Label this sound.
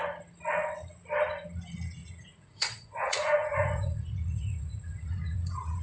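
socket wrench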